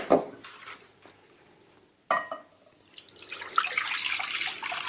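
Warm milk poured from a stainless steel saucepan into a glass bowl, a steady splashing trickle through the last two seconds or so. A few light clinks come before it, near the start and about two seconds in.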